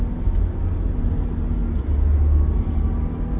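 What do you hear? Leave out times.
Car engine and road rumble heard from inside the cabin: a low steady rumble while held in traffic.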